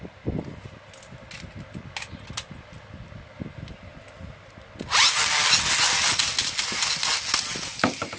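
Beyblade launcher pulled hard about four and a half seconds in, its gears whirring loudly to spin the top up on the launcher, then dying away over a few seconds. Before that, light clicks and knocks of the plastic top being handled.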